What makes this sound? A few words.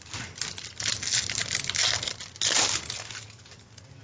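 card wrapper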